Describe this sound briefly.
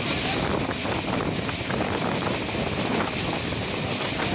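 Passenger train running at speed, heard from inside a carriage: a steady rumble of the wheels on the rails with continual rattling and clicking.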